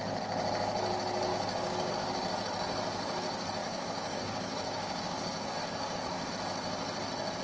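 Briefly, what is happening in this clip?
Milling machine spindle running with an end mill cutting a metal block held in a vise.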